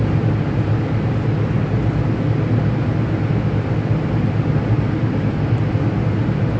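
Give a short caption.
Steady, loud ventilation noise: a low drone under an even rush of air.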